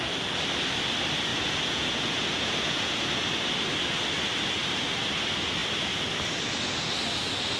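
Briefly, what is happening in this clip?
Waterfall pouring into whitewater rapids over a rocky creek bed: a loud, steady rush of water.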